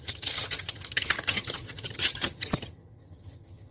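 Foil wrapper of a Pokémon card booster pack crinkling and tearing as it is pulled open by hand, with a single sharp tick, then it stops about three seconds in.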